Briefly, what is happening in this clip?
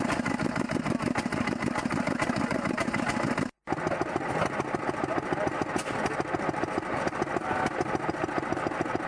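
Vintage stationary engines running steadily with a regular firing beat.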